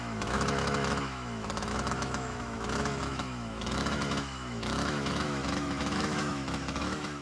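Ultralight trike's engine running, its pitch rising and falling about once a second. The sound cuts off suddenly near the end.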